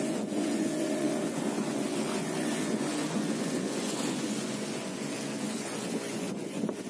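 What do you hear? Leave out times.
Small motorboat's engine running steadily under way, with wind buffeting the microphone and water rushing past the hull.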